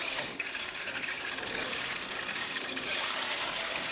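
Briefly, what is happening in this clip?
Table-top tablet and capsule counting machine running: a steady, dense rushing clatter of pills tumbling around its rotating feed bowl.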